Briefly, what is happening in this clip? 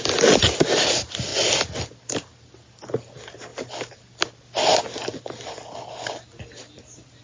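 Person biting and chewing fast food close to the microphone.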